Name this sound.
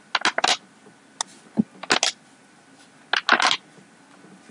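clicks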